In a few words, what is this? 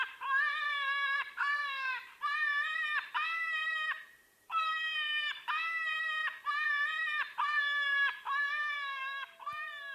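predator call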